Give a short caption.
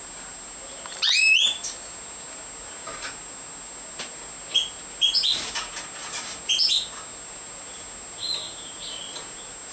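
Major goldfinch (Carduelis carduelis major) giving short, high chirping calls in small bursts.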